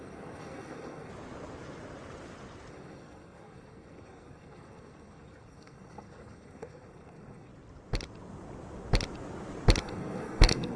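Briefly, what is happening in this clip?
Ocean surf ambience, a low even wash that fades down.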